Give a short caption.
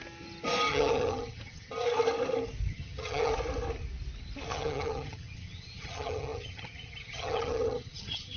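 Hand-milking a goat into a stainless steel pot.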